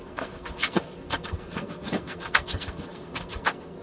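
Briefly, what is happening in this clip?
Irregular light clicks and knocks.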